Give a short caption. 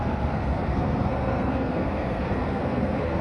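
Standard Corporation combine harvester running steadily, its engine and machinery making a continuous dense noise.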